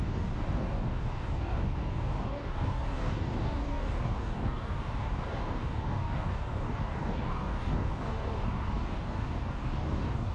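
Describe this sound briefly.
Steady low rumble of a car driving slowly along a narrow tarmac lane, tyre and engine noise with a faint steady whine over it.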